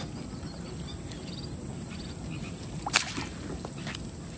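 Cast net being hauled in by its rope through the water, with quiet handling and water noise and one sharp slap about three seconds in.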